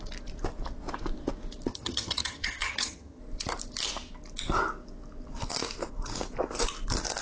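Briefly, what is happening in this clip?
Close-miked crunching and chewing of crab: shell and leg pieces cracking between the teeth in many sharp, irregular crunches, with wet chewing of the meat in between.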